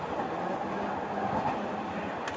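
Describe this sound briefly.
Seibu 40000 series electric commuter train running on the rails, its wheels clattering over the track.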